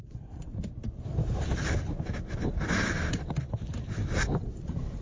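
Rustling and scattered light clicks of hands working the cables onto a replacement starter motor among the wiring harness, over a steady low rumble.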